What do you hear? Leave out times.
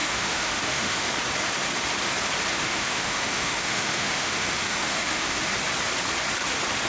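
Waterfall cascading down over rocks.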